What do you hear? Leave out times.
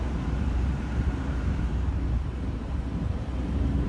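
Wind buffeting a phone microphone over the steady low rumble of machinery running on an airport apron.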